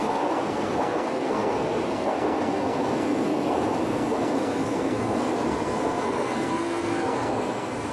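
Berlin U-Bahn train pulling into an underground station: a steady rumble of steel wheels on the rails, echoing off the station walls. In the second half, faint thin squealing tones from the wheels and brakes join in as the train slows.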